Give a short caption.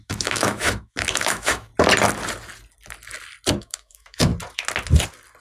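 Glossy slime with small beads mixed in being pressed, folded and stretched by hand.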